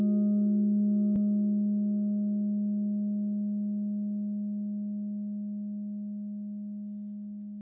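Handmade 16-inch Vortex gong ringing out after a mallet strike: a low, steady hum with higher overtones that fade first, the whole tone dying away slowly. A faint click comes about a second in.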